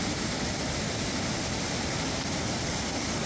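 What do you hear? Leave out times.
A flood-swollen, muddy river rushing fast over rocks and rapids: a steady roar of water.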